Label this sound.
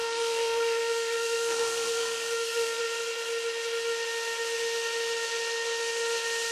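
steam whistle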